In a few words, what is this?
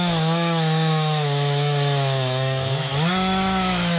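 chainsaw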